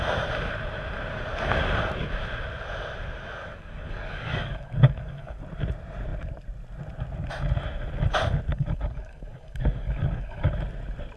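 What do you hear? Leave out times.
Water gurgling and sloshing around an underwater camera, over a low rumble of moving water.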